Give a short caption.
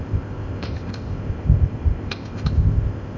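Laser repair machine for LCD panels clicking as it fires.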